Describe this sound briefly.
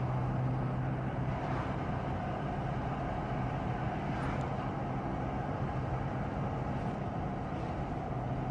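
Steady road noise inside a moving car at about 34 mph: a low engine and drivetrain hum under tyre rumble.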